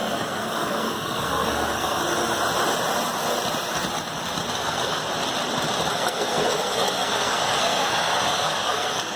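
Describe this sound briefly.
Model trains running on metal track.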